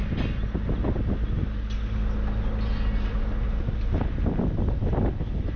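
Wind buffeting the microphone, with a steady low hum underneath and a few short knocks.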